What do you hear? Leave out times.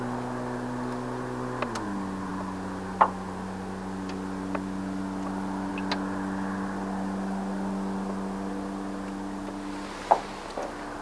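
A boat motor runs with a steady hum.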